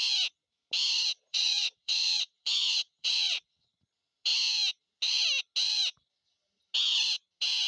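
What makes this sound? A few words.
bird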